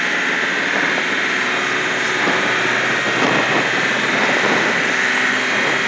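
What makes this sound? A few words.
ship engine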